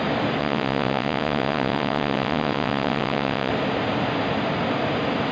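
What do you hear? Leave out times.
Steady rush of a fast-flowing river running over rocky rapids, an even, unbroken hiss of water.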